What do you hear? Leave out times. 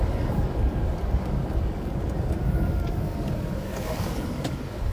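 Car engine and road noise heard from inside the cabin while driving, a steady low rumble with the engine note rising and falling a few times.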